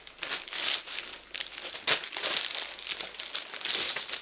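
Clear plastic bag crinkling and rustling as it is handled and pulled off a large drawing tablet, an irregular run of rustles with several sharper crackles.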